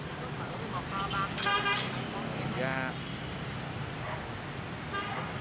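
Steady street traffic noise with a vehicle horn sounding briefly, about one and a half seconds in, and voices nearby.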